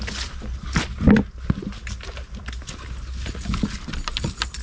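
Footsteps on a wooden plank boardwalk, making hollow knocks, with one loud thump about a second in.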